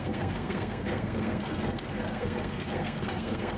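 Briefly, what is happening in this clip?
Vintage stationary engine running steadily with a regular mechanical beat.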